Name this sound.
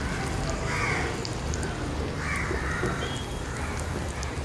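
crow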